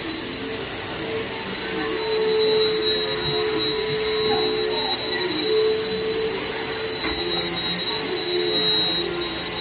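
Steady whirring of a running motor or fan, with a constant high whine over it. It holds at an even level throughout.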